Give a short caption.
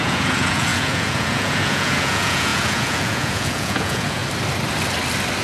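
Steady street traffic noise.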